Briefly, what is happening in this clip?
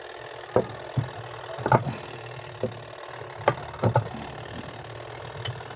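Pliers clicking and scraping on the plastic centre cap of a single-tub washing machine's pulsator as it is twisted: about a dozen sharp, irregular clicks over a steady low hum. The pulsator is stuck fast, reportedly fixed in place with epoxy.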